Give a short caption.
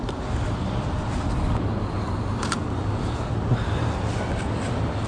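Steady low city traffic rumble on wet streets.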